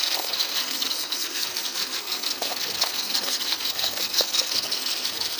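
Water at a rolling boil in a large steel pot, a steady bubbling hiss.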